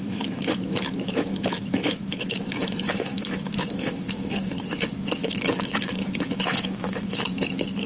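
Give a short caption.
Close-miked chewing and biting of a flaky-crusted Jamaican beef patty: a steady stream of small crisp crackles.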